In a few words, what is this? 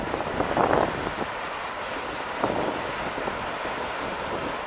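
wind noise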